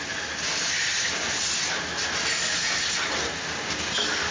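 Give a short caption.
High-pressure water spray from a nozzle on a hose, hissing as it jets onto the removed pulsator and lint filter of a top-loading washing machine.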